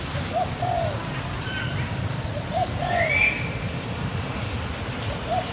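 A dove cooing, a short note then a longer one, repeated three times about two and a half seconds apart. A different bird gives one brief higher chirp about halfway through.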